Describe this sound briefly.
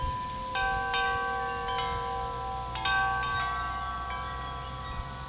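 Metal wind chimes ringing as the wind stirs them, several clear tones struck one after another and left to ring out.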